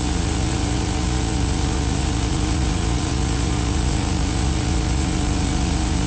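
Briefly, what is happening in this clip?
Steady hiss and electrical hum of the recording, with no distinct sounds.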